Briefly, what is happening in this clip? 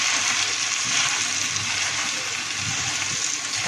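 Vegetables sizzling in a pan over a low gas flame while being mashed with a perforated steel potato masher, with soft, irregular thuds of the masher pressing into them.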